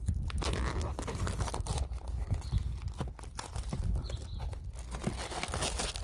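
Clear plastic shrink-wrap being peeled and torn off a stack of wooden model-kit boards, crinkling and crackling in a dense, irregular run.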